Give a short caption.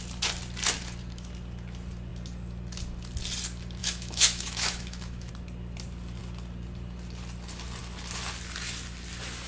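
Foil trading-card pack wrappers crinkling and tearing open in short bursts.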